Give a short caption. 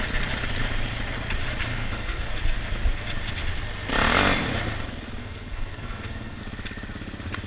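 Off-road motorcycle engine running on a trail ride, its pitch rising and falling with the throttle.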